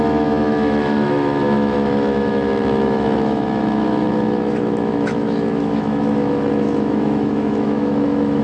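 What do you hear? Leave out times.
ASC T-128 tornado siren winding down after its test, its pitch sliding slowly downward over a steady low hum.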